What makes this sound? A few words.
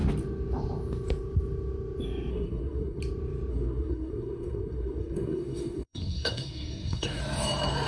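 metal pipe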